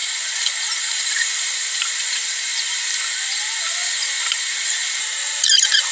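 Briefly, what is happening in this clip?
Thin, sharp clicks and taps of wet eggplant halves and a silicone spatula being handled in glass dishes.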